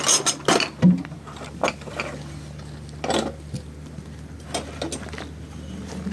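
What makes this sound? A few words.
household objects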